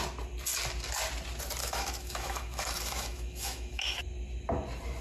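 Eggs and hash browns frying in a pan: a soft, irregular crackle with a few sharper crackles.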